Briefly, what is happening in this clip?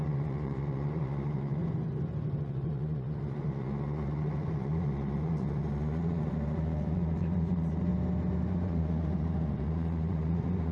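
Karosa LC735.20 coach's diesel engine running under way, heard from inside the passenger cabin along with road noise.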